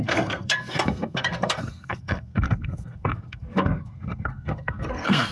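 Irregular metal clicks, knocks and scraping as a large screwdriver pries the lower control arm of a 2016 Dodge Journey out of its mount.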